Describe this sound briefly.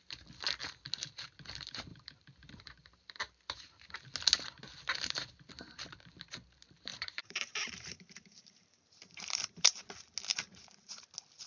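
Slime mixed with Daiso clay (butter slime) being kneaded and stretched by hand: sticky squishing with many small clicks and crackles, coming in irregular spells.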